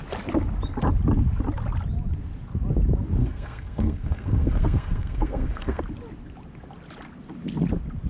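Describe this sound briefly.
Kayak paddling: a double-bladed paddle dipping and splashing in calm water, stroke after stroke, with wind rumbling on the microphone.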